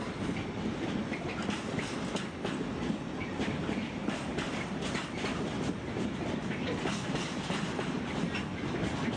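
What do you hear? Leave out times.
Container freight train's flat wagons rolling past in a steady rumble, with rapid clicks of wheels over rail joints.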